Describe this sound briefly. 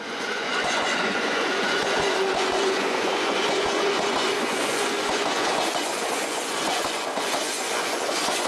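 A train passing close by, its wheels clacking over the rail joints amid a steady rumble.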